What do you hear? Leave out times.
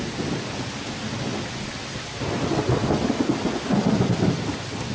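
Steady rain falling.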